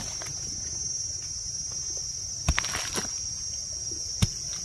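A steady high-pitched drone of forest insects, with a few short clicks and scrapes about three and four seconds in as a knife trims soil from the stems of freshly picked mushrooms.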